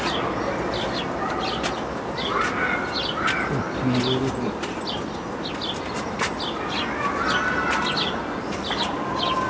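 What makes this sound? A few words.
bird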